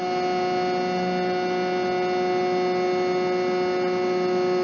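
Inexpensive laser cutter/engraver running with its laser power at zero, the head tracing the outline of the cut faceplate: a steady hum made up of several steady tones.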